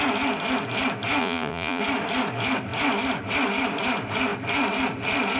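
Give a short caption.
Starter cranking a Dodge D300's Chrysler slant-six engine over in an even, pulsing rhythm, with a hand held over the carburettor throat to choke it on a first start after long storage.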